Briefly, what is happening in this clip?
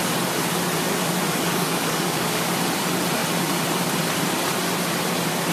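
Gantry-type film slitting machine running: a steady, even rushing noise with a low hum underneath.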